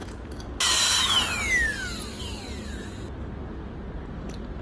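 High-speed dental handpiece run in one short burst with a loud hiss. Its whine then falls steadily in pitch as the bur spins down over about two seconds. It is trimming a high contact point on a tooth during occlusal adjustment.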